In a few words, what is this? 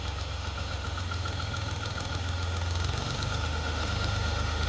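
tractor engine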